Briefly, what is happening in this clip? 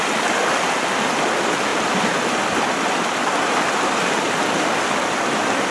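Steady rushing of the flooded River Wye, a broad, even roar of fast-flowing high water.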